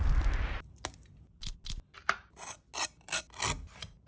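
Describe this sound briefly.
Stone pestle crushing and grinding dry, crumbly material in a stone mortar: a run of sharp cracks and gritty scrapes.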